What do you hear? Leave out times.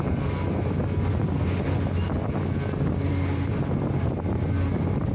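Steady low drone of a ferry's diesel engines heard from on deck.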